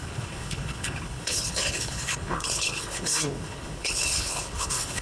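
Metal spatula scraping and clinking against an aluminium kadai as cooked curry is scooped out into a steel bowl. There are several scrapes and knocks, with a sharp knock about four seconds in.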